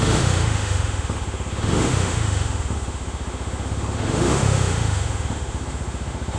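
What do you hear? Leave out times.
Benelli Imperiale 400's single-cylinder engine idling through its exhaust, blipped repeatedly with the throttle; each rev rises and falls back to idle.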